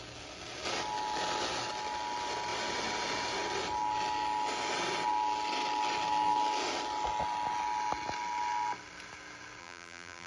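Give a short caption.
The Emergency Alert System's two-tone attention signal, two steady tones sounded together, playing through a Sangean weather alert radio's speaker over a hiss.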